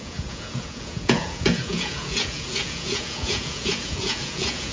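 Metal wok ladle stirring and pressing egg fried rice in a wok, scraping and knocking the pan in quick regular strokes, about three a second after a sharp knock about a second in, over a steady sizzle of the frying rice.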